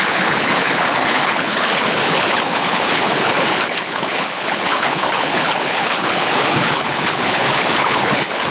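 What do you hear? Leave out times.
Severe hail, penny- to quarter-sized stones with a few near golf-ball size, coming down hard with heavy rain in a thunderstorm: a steady, dense hiss made of countless small impacts.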